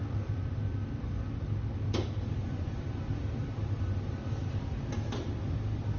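Steady low roar of a commercial kitchen's running stoves, with sharp metal clinks of a ladle against a pot: the loudest about two seconds in, and two more close together near the end.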